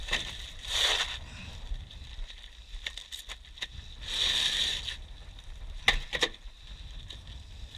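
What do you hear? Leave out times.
Rustling, scraping and knocking as roofing materials and tools are handled in a pickup truck bed, with a steady low rumble underneath.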